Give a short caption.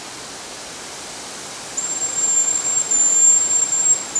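Hazel grouse whistling: first a short, faint, very high whistle that wavers and drops.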